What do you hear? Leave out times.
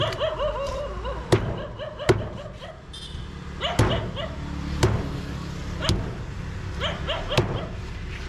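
Cleaver chopping through a catla fish.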